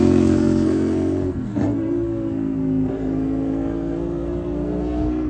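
CFMOTO 450SR's parallel-twin engine running at steady revs under way, with a quick dip in pitch about one and a half seconds in, then easing down slowly, and another dip near the end.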